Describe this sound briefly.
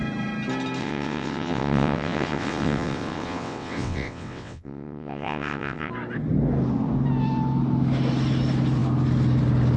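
Police car sirens wailing over car and motorcycle engines in a movie chase sequence, mixed with a film score.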